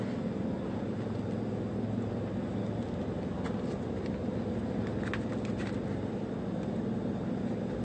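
Steady low hum of a supermarket's refrigerated meat display case, its fans and refrigeration running without change. About four and a half to five and a half seconds in, a few faint clicks and crinkles as a gloved hand handles a plastic-wrapped package of ribs.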